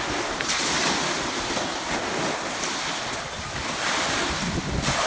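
Small waves breaking and washing up onto a sandy shore, with wind buffeting the microphone, stronger near the end.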